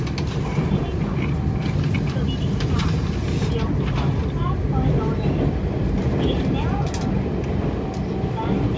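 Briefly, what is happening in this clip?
Cabin running noise of a Puyuma Express tilting electric train: a steady low rumble of wheels on rail and traction gear, with scattered light clicks and rattles.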